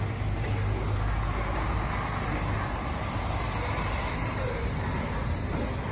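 Passenger train passing close by, a steady loud rumble of the carriages rolling past with a low hum underneath.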